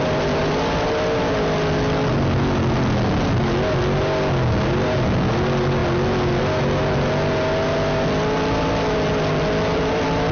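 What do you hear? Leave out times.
Dirt-track modified race car's V8 engine heard from inside the cockpit at racing speed.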